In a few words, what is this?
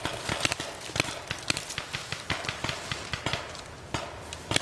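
paintball marker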